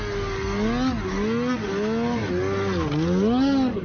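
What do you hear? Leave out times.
Snowmobile engine running hard.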